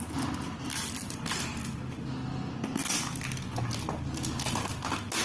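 Scissors and fingers working at a tightly sealed paperboard box, cutting and prying it open: scattered snips, scrapes and crinkles, with a sharper rasp about two and a half seconds in and another near the end.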